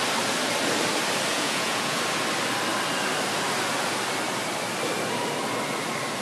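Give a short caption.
Steady rushing background noise of a large indoor show hall, with faint, indistinct voices of the crowd now and then.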